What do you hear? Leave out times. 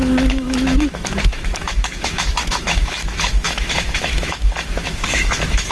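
A pony's hooves drumming on a dirt track at a canter, a fast run of hoofbeats, with wind rumbling on the helmet-mounted microphone.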